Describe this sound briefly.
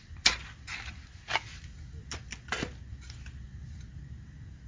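Irregular small metal clicks, taps and scrapes of hand-work on a Porsche 996 Turbo spoiler's hydraulic lift unit: the aluminium housing being handled and a screw being turned into its bracket with a screwdriver.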